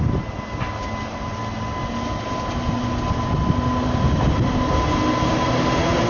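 Class 230 D-Train diesel-electric multiple unit approaching along the platform, its engine and wheels growing steadily louder, with a steady thin whine above the rumble.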